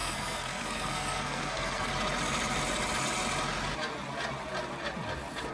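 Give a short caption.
Wood lathe spinning a small wooden cylinder while a hand-held turning chisel cuts it: a steady rasping over the motor.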